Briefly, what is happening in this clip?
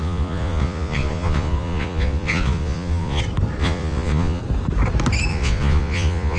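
Basketball being dribbled on an outdoor court.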